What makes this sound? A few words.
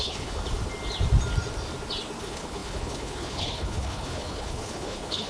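birds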